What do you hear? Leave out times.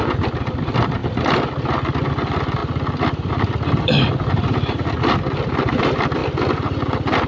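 Small motorcycle engine running steadily at low road speed.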